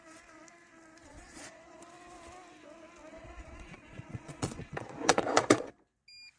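Landxcape LX790 robotic lawn mower's brushless motors running with a steady buzzing whine as it drives into its charging dock. It ends in a run of loud clacks as it rides up onto the dock plate and contacts, then the motors cut off suddenly and a short high beep sounds.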